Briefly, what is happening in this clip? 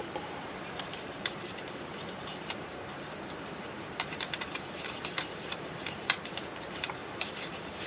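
Toothpick stirring an ink-and-alcohol mix in a small plastic cup: light, irregular clicks and scratches of wood against plastic.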